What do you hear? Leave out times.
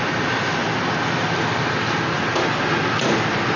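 Steady outdoor background noise.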